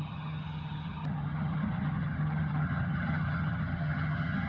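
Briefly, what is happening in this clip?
F-22 Raptor jet engines.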